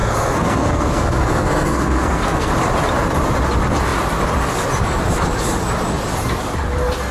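Rear-loading garbage truck on the move, heard from its rear step: the engine runs with a low rumble under steady road noise, and the truck's body rattles with scattered small clicks.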